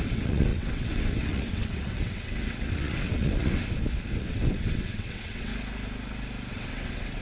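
Four-wheeler ATV engine running under way over gravel. The sound is rough and uneven at first and steadier from about five and a half seconds in, as the quad runs into standing water near the end.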